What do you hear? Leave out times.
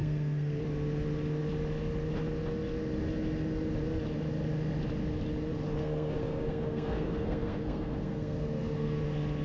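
Suzuki GSX-R1000's inline-four engine running at steady cruising revs.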